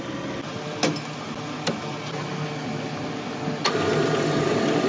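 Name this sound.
metal lathe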